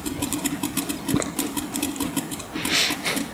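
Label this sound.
computer mouse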